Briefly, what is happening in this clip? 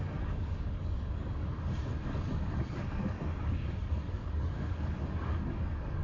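Freight cars rolling past close to the track: a steady loud rumble of steel wheels on rail, with a few sharper clicks.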